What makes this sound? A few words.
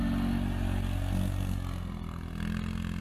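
vehicle engine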